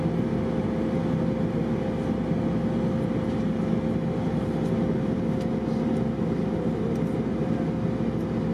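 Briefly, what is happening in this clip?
Airbus A319 cabin noise in flight: a loud, steady rush of engine and airflow, with a constant hum running through it.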